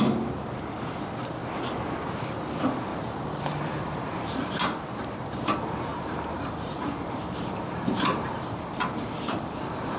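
Handling noise: rubbing with a few sharp knocks and clicks, the loudest just after the start, others about halfway through and near the end.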